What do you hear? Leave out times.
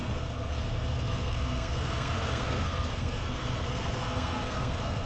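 Truck's engine and tyre noise heard from inside the cab while cruising at motorway speed: a steady low drone with road hiss above it.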